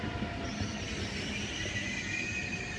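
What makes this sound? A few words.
train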